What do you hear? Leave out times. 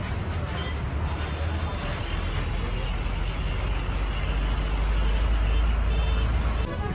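Cabin noise inside a moving city bus: the engine running under a steady road roar.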